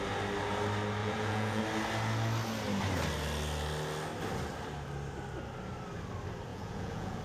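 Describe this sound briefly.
Small gasoline engine of a Sanfu mini pickup truck running as the truck drives.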